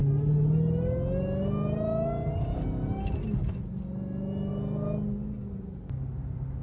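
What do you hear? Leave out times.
Dodge Hellcat's supercharged V8 heard from inside the cabin, pulling hard in several bursts.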